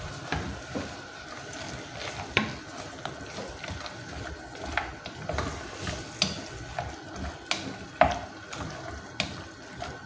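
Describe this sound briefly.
Wooden spoon stirring githeri (boiled maize and beans) in a stainless steel pot, with scattered soft knocks of the spoon against the pot over a faint sizzle of the simmering sauce.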